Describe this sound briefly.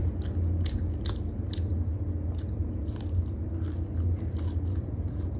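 Close-miked eating: bites and chewing of a crisp fried snack, many small crunches and mouth clicks at irregular intervals, over a steady low hum.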